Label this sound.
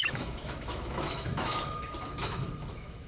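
budgerigar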